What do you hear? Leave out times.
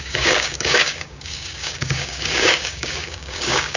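Hands pressing and kneading a clear, bubbly slime, with dense crackles as the trapped air is squeezed.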